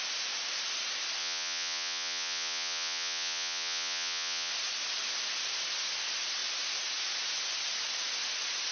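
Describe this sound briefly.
Waterfall pouring down a rock face close by: a loud, steady rushing hiss.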